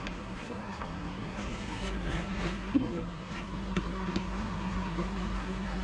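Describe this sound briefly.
Steady low machine hum of running kitchen refrigeration or fan equipment, with faint scraping ticks of a hand scraper working along a refrigerator door's gasket channel.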